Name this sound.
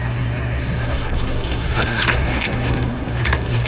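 paper booklet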